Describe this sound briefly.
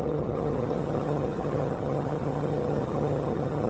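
Steady drone of a Pilatus PC-12's single Pratt & Whitney PT6A turboprop engine and four-blade propeller in flight, heard inside the cockpit, with a constant high whine over the low hum.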